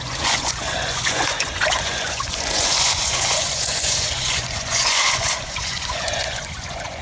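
Shallow creek water trickling over rocks, with a few brief louder noises, the loudest about five seconds in.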